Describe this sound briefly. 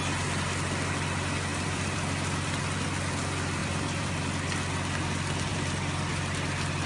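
Steady heavy rain falling on wet concrete, an even hiss with a steady low hum underneath.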